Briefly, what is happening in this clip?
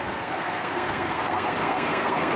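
Vintage Rotterdam tram, motor car 522 with trailer 1001, approaching on grassed track and passing close by, its wheels clicking and rattling over the rails.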